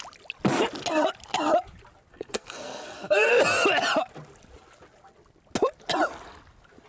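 A seasick man retching and vomiting over the side of a small boat: about five strained heaves with gasps between, the longest and loudest about halfway through, and vomit splashing into the sea.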